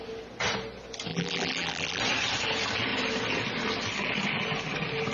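Homemade liquid laundry soap poured from a plastic mixing bowl through a funnel into a plastic laundry jug, a steady stream of liquid. A single knock about half a second in as the bowl is handled.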